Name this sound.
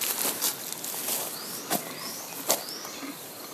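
horse hooves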